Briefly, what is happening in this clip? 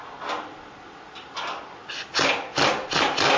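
Pneumatic impact wrench tightening a bolt on a steel truck frame. A few scattered clicks and knocks come first.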